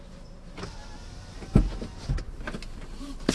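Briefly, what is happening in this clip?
Car cabin noise while driving, a steady low hum, with a few knocks and rustles.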